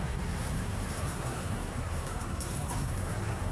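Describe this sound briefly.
Street traffic: vehicle engines running close by with a steady low drone, amid general city street noise.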